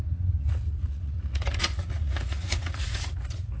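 Motorcycles going by, heard as a steady low engine rumble, with crackles of paper as an envelope and letter are handled.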